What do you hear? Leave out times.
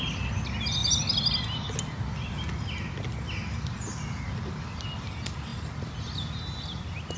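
Steady low rumble of wind on the microphone, with small birds chirping and singing over it throughout.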